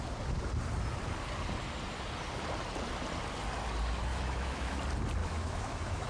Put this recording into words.
recorded june 23rd, 2008. project: "hasenbrot - a private sound diary"